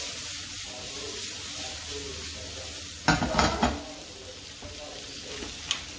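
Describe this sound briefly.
Sliced onion, celery and garlic sizzling steadily in a frying pan while being stirred. A utensil knocks against the pan now and then.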